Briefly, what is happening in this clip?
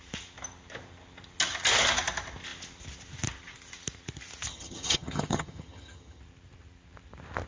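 Scattered knocks, thumps and clicks of doors and fittings being handled.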